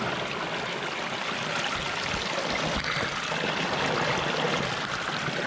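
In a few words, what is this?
stream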